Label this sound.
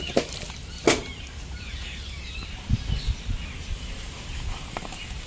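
knocks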